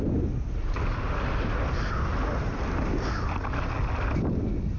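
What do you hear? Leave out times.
Mountain bike descending a rough dirt trail at speed: wind buffeting the microphone, with tyre noise and the rattle of the bike over rocks and roots.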